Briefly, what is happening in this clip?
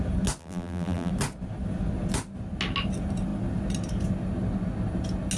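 Hammer blows on a hot punch driven into red-hot steel stock to punch the rivet hole in a tong half.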